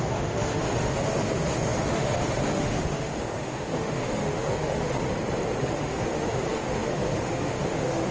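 Fast water rushing steadily down a concrete irrigation canal, an even noise with no breaks.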